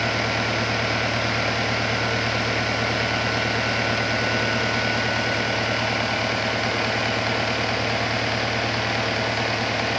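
Small plastic desk fan running steadily: a constant rush of air over a low motor hum, with a thin steady whine on top.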